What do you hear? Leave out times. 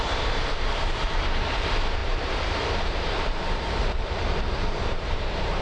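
Emirates Airbus A380-800's four jet engines running steadily at low power as the airliner taxis past: a continuous whine and rush of jet noise with a low rumble underneath.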